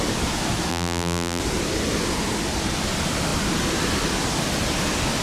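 A large waterfall with several streams pouring over rock, giving a loud, steady rush of falling water with no break or change.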